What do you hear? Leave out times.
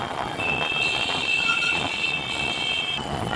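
Road and wind noise from vehicles moving at speed in a police-escorted convoy.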